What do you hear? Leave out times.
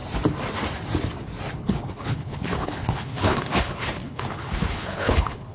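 White foam packing insert being worked loose and lifted out of a cardboard box.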